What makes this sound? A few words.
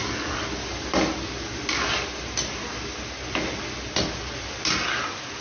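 deep frying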